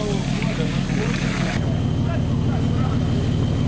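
Ship's engine running steadily on deck, a low drone, with faint voices over it in the first couple of seconds.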